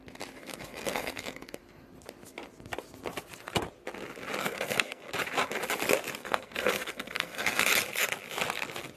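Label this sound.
plastic packaging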